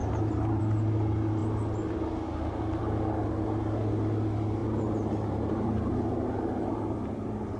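Airbus NH90 military helicopter flying at a distance, its rotors and turbines a steady low drone with a held hum.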